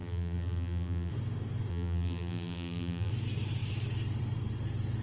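Mühle R89 safety razor scraping through lathered stubble on the neck: a faint rasping stroke lasting about a second and a half, starting about two seconds in, over a steady low hum.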